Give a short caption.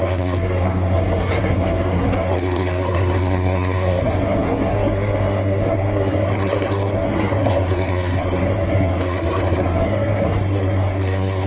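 Motorcycle running at cruising speed on the road, a steady low engine drone mixed with wind rushing over the microphone, with short bursts of hiss coming and going.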